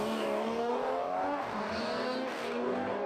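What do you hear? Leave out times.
Drag-racing cars, one a blue BMW sedan, launching and accelerating hard down the strip.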